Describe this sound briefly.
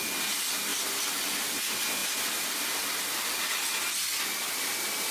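A dog groomer's high-velocity dryer blowing a steady rush of air with a thin whine through a wet, matted coat.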